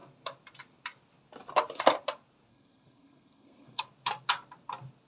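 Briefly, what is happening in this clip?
Light plastic clicks and knocks from toy buses being handled on a tabletop, coming in short clusters.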